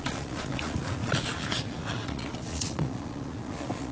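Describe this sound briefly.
Long Victorinox sashimi knife sawing back and forth through a crusty loaf on a wooden board, the blade rasping against the crust in many short crackles.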